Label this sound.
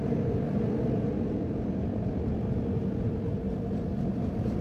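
passenger train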